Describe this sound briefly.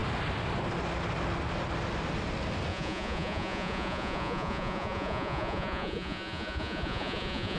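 Air rushing past an RC model airplane's onboard camera in flight, with the model's motor droning underneath and shifting pitch a few times as the throttle changes.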